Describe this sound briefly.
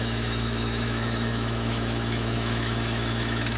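Electric grinding wheel running steadily with a low motor hum.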